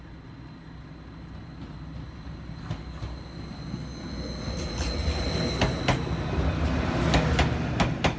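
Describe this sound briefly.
Train approaching and passing over a level crossing.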